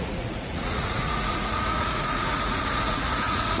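Small electric motor of a model trash-collecting boat driving its paddle wheel, a steady faint whine that sets in about a second in over a steady hiss.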